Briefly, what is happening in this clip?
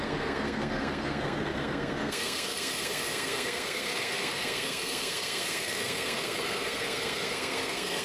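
Four turboprop engines and propellers of a KC-130J Hercules tanker running on the ground: a loud, steady drone.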